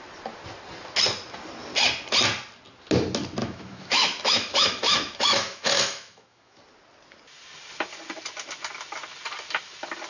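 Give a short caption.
Cordless drill-driver running in short bursts, driving screws into a wooden frame corner. After a short pause comes a long run of quick clicks and rattles as a ratcheting band clamp's strap is released and pulled off the frame.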